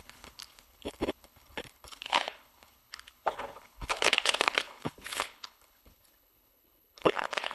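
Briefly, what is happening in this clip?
Playing cards being shuffled and handled, in short bursts of crisp riffling and clicking.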